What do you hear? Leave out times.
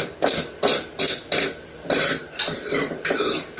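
A metal fork stirring and whisking sugar and cinnamon in a small bowl, the tines scraping and clicking against the bowl to break up lumps.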